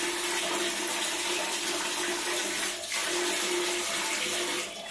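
Tap water pouring in a steady stream into a plastic bucket already holding water, through a two-housing household water filter just cleaned of iron clogging so the flow is restored. Near the end the flow cuts off as the tap is turned off.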